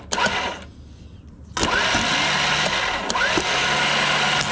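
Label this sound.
electric winch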